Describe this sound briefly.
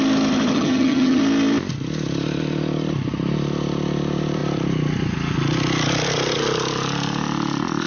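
Two-stroke dirt bike engine under way, heard from the rider's helmet camera with wind noise over it. The revs rise and fall with throttle and gear changes.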